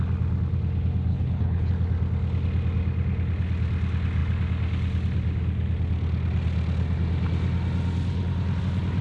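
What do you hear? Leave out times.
North American T-28B Trojan's Wright R-1820 nine-cylinder radial engine running at low taxiing power, a steady, low-pitched drone with propeller noise.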